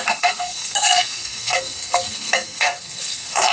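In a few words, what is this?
spoon stirring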